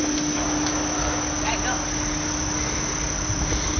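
Steady high-pitched drone of insects in woodland, over a faint low steady hum. Beneath it is the rustle and low rumble of walking through undergrowth with the camera being jostled.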